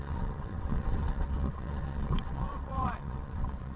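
Wind buffeting the microphone of a camera worn by a rider on a walking horse: a steady low rumble, with a few faint clicks of hooves on a stony dirt track.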